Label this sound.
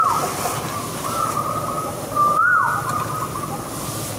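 animal call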